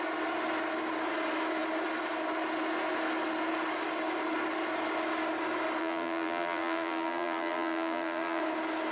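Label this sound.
ferry engine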